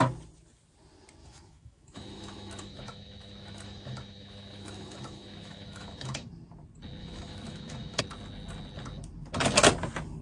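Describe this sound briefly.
Electric sewing machine stitching through layers of fabric, its motor running steadily in three stretches with short pauses between them.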